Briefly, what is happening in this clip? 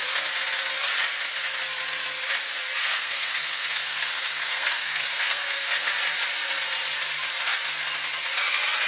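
Handheld angle grinder with an abrasive disc grinding a steel knife blade: a steady motor whine under a continuous grinding hiss.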